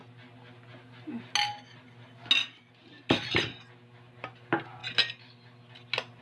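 Eating utensils clinking and scraping against a plate, a string of about nine separate sharp clinks, over a steady low hum.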